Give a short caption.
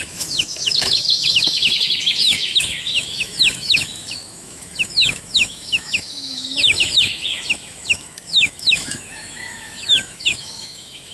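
Small birds chirping in repeated bursts of quick high notes, with scattered sharp clicks and taps among them.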